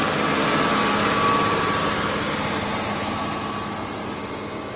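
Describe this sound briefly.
New Holland T8 tractor's six-cylinder diesel engine running under load as it pulls a ripper bedder through dry soil.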